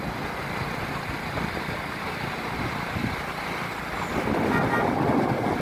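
Road noise from a vehicle travelling along a road, a steady rumble with passing traffic, and a brief vehicle horn beep about five seconds in.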